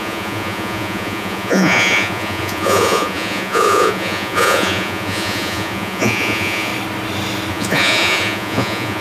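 A man's gasp and several short strained grunts and breaths while forcing a suture needle through the skin of his own finger. The loudest is a gasp about one and a half seconds in that falls in pitch, followed by three shorter grunts, all over a steady low hum.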